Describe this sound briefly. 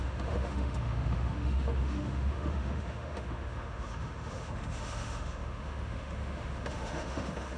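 Heavy diesel earthmoving machinery running with a steady deep rumble.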